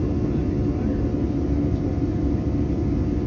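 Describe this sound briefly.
Steady cabin noise of a jet airliner heard from a seat over the wing: an even low rumble of engine and air noise with several steady droning tones, unchanging in level.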